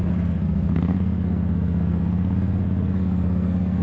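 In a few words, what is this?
tractor engine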